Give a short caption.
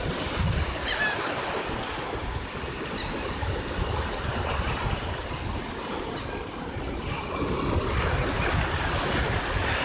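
Small surf waves breaking and washing up a sandy beach: a continuous rush of water that swells and eases with each wave, with wind gusting on the microphone.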